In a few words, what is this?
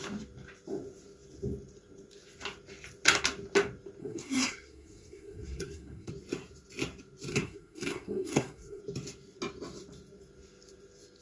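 knife on plate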